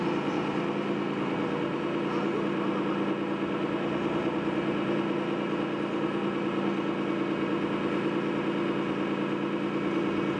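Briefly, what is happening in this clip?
Steady motor hum of the 1:8 scale model vehicle carrying the camera as it drives around the course, a constant droning tone with no change in pitch.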